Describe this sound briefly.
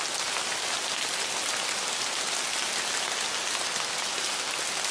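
Steady rain falling on a surface, an even hiss dotted with many separate drop ticks.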